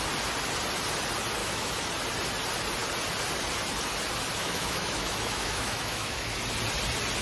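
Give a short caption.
Heavy rain falling in a steady, even hiss.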